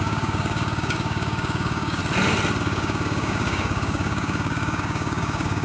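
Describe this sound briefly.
Engine of a Gravely walk-behind tractor from around 1970 running steadily under load, driving a brush hog whose two stacked blades spin fast as it cuts brush. A few sharp knocks stand out over the drone.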